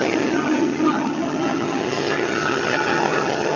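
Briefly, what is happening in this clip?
Several 500cc single-cylinder speedway bike engines racing around a dirt oval, their pitch rising and falling as the riders lap and slide the turns.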